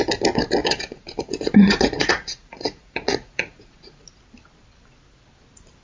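Rapid scratching at the scratch-off strip on a plastic gift card, quick dense strokes for about three seconds, then a few separate scrapes before it stops.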